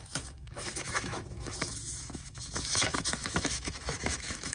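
Paper envelopes and sleeves from a screen protector kit rustling and crinkling as they are handled, with light irregular ticks and scrapes; the loudest rustle comes about three seconds in.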